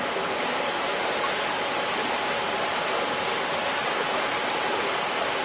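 Steady rush of running water flowing through hatchery incubation trays.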